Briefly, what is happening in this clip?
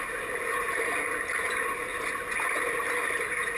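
Pool water lapping and sloshing at the surface around a half-submerged camera as kayaks rock on it, a steady wash broken by a few sharp splashes.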